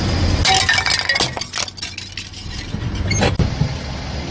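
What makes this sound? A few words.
plastic cups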